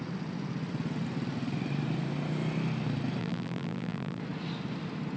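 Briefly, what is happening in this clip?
A MOTAX A-54 teen quad bike's 125 cc petrol engine running steadily at low revs as it idles and creeps along at walking pace.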